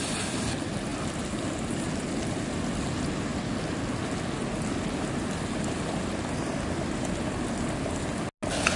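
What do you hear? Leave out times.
Steady rushing of a river.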